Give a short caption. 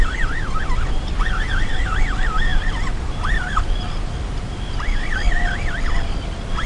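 Seabirds calling over the water in repeated runs of short rising-and-falling notes, coming in several bouts, over a steady low rumble of wind and water.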